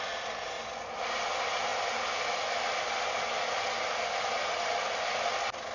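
Small benchtop belt sander running with a steel knife blade pressed against the moving belt, grinding the blade's bevel. It makes a steady grinding hiss over a constant motor hum. The grinding grows louder about a second in and drops off sharply just before the end as pressure on the blade eases.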